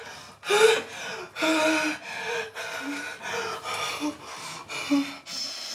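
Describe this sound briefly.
A girl's heavy, gasping and panting breaths.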